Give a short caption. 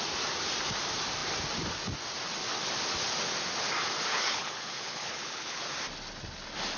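Hurricane rain and gusting wind heard from inside a vehicle: a loud, dense rush of rain on the windshield and body, swelling and easing with the gusts.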